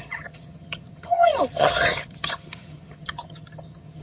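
Plush toys being handled and moved about, giving short rustling and crunchy noises, with a voice making one short falling vocal sound about one and a half seconds in.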